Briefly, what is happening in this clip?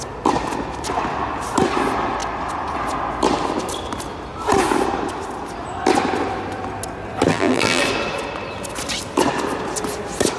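Tennis ball struck by rackets and bouncing on a hard court during a baseline rally.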